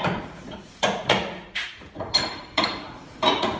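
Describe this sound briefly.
Metal clanks and clicks from a wrench working the steel clamp bolts of a large HDPE butt fusion machine.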